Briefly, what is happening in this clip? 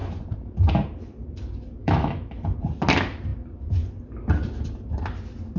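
Golden retriever puppy pawing and batting a Whimzees alligator dental chew around a hardwood floor.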